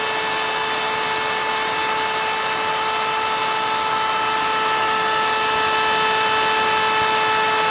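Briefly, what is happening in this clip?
CNC router spindle running with a steady high whine while a 3.1 mm end mill cuts the outline of a coaster blank through taped hard bamboo flooring.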